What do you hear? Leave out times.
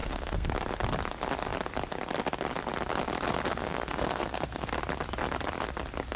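Steady rain pattering as a dense crackle of drops, with a low rumble and occasional low thumps underneath.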